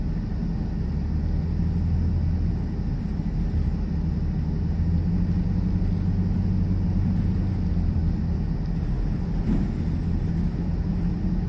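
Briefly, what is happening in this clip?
Car interior driving noise: a steady low rumble of engine and tyres, heard from inside the cabin, with a low hum that swells a little now and then.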